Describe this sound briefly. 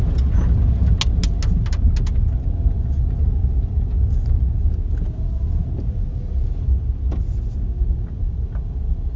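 Volkswagen Tiguan driving over a rough dirt track, heard from inside the cabin: a steady low rumble of engine and tyres on the uneven ground.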